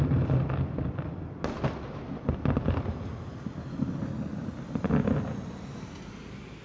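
Aerial fireworks: shells bursting with bangs and dense crackling, with louder bangs about one and a half, two and a half and four and a half seconds in. The noise then dies away to a low rumble.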